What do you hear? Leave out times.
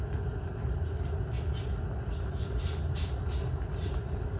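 Glass electric kettle at a full rolling boil: a steady low rumble with scattered crackling ticks of bursting bubbles.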